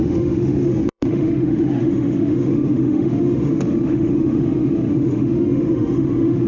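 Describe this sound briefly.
Steady drone of an airliner cabin in flight, a constant low rumble of engine and air noise.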